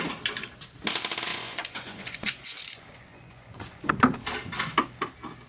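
Light metallic clinks and scrapes of a socket and wrench being fitted against the horn's mounting nut, the socket the wrong size for the nut. There is a scatter of small clicks, with two denser bursts of scraping about one and two and a half seconds in.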